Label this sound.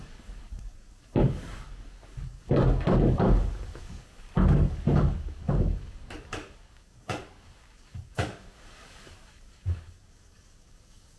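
knock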